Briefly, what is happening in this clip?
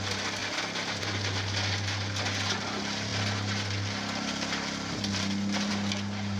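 Concrete pump's engine running with a steady low drone, while wet concrete pours from the boom's end hose and splatters onto the slab.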